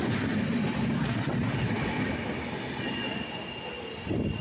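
Express train coaches passing close alongside on the next track: a steady rumble of wheels on rails with rail-joint clatter. A thin steady squeal comes in a little past halfway, and a few louder knocks come near the end as the last coach goes by.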